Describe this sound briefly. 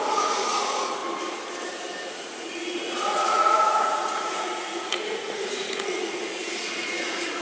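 Distant voices echoing through a large church interior, some as long held tones, over a low reverberant murmur.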